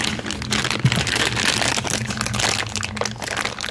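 A small dark plastic bag crinkling and crackling irregularly as it is squeezed and worked at by hand to get it open.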